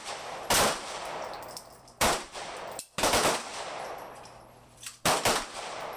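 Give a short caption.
Pistol gunfire from a line of shooters firing at once: many sharp shots in quick, irregular succession, often overlapping, each trailed by a short echo.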